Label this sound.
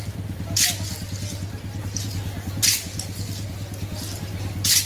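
whip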